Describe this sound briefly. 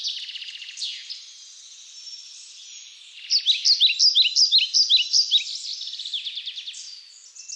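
Songbirds singing.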